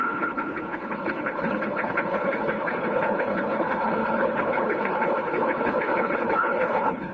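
Miniature live-steam locomotive running, its exhaust chuffing in a rapid, even rhythm of several beats a second. A short steady whistle-like tone sounds near the start, and the sound changes abruptly shortly before the end.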